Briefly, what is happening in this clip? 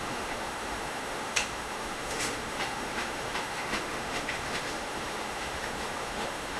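Someone eating ramyeon with chopsticks: small scattered clicks of chopsticks and chewing.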